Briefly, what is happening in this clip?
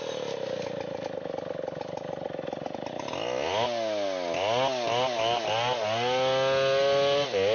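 Two-stroke STIHL 070 chainsaw idling and being revved.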